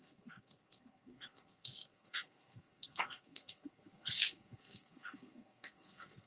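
Small scissors snipping paper: an irregular run of short, quiet snips, the loudest about halfway through.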